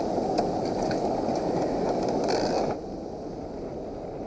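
Steady rushing wind noise on the camera microphone, with a few faint clicks, dropping quieter about two and a half seconds in.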